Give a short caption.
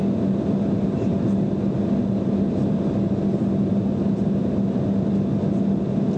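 Jet airliner cabin noise in flight: a constant drone of the engines and rushing air, with a steady low hum throughout.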